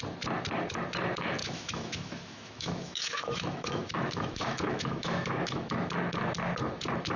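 Wooden pestle pounding in a mortar, a fast run of dull thuds about four a second, crushing long beans, garlic, chillies and peanuts for papaya salad.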